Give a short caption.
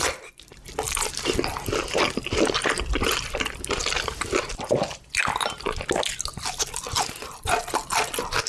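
Close-miked mouth sounds of biting into, tearing at and chewing a seared bone-in tomahawk beef steak, wet and smacking.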